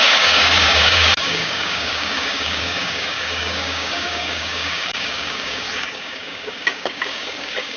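Milk poured onto hot rice in an aluminium pressure cooker sizzles loudly for about two seconds, then settles into a quieter, steady sizzle that fades. From about six and a half seconds in, a wooden spatula scrapes and clicks against the pot as the rice is stirred.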